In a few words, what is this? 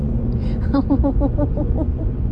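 laughter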